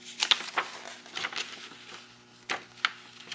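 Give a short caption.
Pages of a paper brochure being turned and handled.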